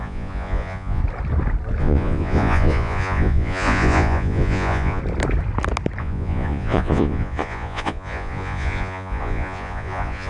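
Wind blowing on the microphone: a steady low rumble with hiss, swelling in gusts, and a handful of sharp clicks about five and a half to seven and a half seconds in.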